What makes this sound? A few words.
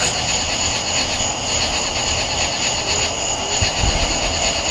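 spirit box app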